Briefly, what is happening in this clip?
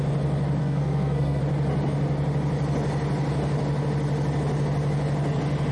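N-DMF13HZI diesel engine of a KiHa 40 railcar, heard from inside the car, running with a steady, unchanging drone while the train travels.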